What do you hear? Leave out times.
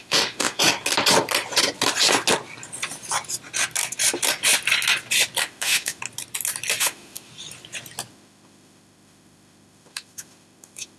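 Scissors cutting around a curved shape in a sheet of colored paper.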